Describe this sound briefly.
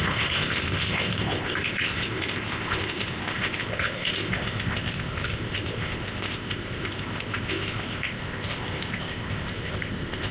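Chicken nuggets sizzling in hot oil in a frying pan: a steady hiss full of quick pops and crackles.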